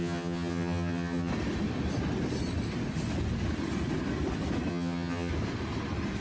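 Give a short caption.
Freight cars of a passing train rolling by with a steady rumble and clickety-clack of wheels over the rails, with brief high-pitched wheel squeals now and then.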